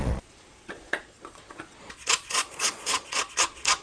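A low rumble that cuts off suddenly just under half a second in, then faint irregular clicks and rubs, a few a second, as the plastic microphone holder and shock-mount parts are handled and fitted together.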